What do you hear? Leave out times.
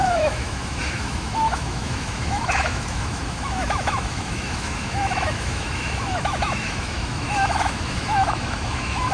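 Black domestic turkey calling: a string of short clucks and peeps.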